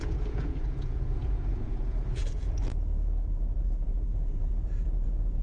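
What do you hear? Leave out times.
Engine and drivetrain of an off-road four-wheel-drive vehicle crawling over a rough dirt trail, a steady low rumble heard from inside the cab.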